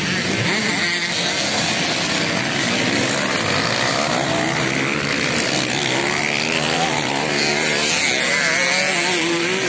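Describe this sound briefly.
Dirt bikes' engines revving as they ride and jump a dirt track, several engines rising and falling in pitch over one another.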